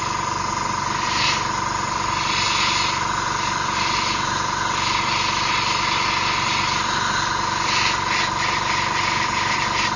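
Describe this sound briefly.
Fine Art FA-180X airbrush with a 0.3 mm nozzle at 1 bar spraying thinned acrylic paint: a steady airy hiss that swells and eases in short bursts as the trigger is worked.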